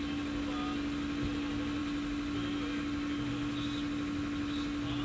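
Scania aerial platform fire truck's engine running, a constant steady hum while the boom moves the basket.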